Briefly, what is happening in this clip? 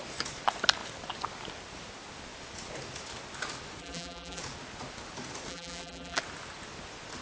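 German shorthaired pointer chewing and mouthing a tennis ball close up: irregular wet clicks and crackles.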